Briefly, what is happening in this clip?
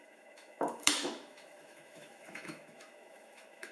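Kitchen sounds of liquid and dishes in short, separate splashes and clinks.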